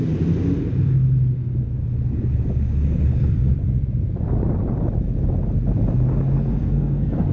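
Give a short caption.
A 1941 Chevrolet's engine running as the car cruises slowly.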